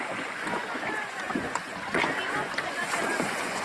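Shallow sea water lapping and splashing around swimmers and plastic kayaks, with distant voices of people in the water. A brief louder splash comes a little past halfway.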